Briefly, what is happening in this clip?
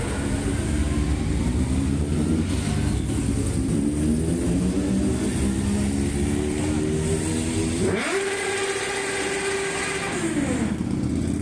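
Motorcycles riding past one after another in a slow procession, engines running and revving up and down.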